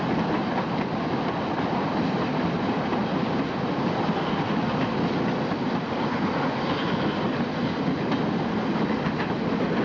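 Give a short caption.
A steam-hauled excursion train on the move, a steady, unbroken train noise with no let-up or change.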